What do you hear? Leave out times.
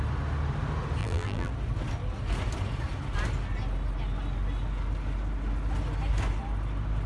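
A city bus's engine and cabin giving a steady low rumble as it drives through traffic, with a few sharp knocks or rattles.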